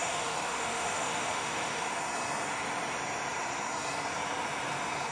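Heat gun running steadily: a constant rush of blown air with a faint low hum.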